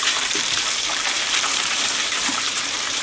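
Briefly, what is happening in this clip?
Flour-breaded fish fillets deep-frying in hot oil in a frying pan: a steady sizzle full of small crackling pops.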